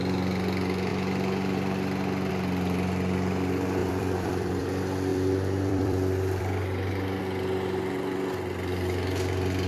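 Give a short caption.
Craftsman walk-behind push mower's small single-cylinder engine running steadily under load while cutting grass.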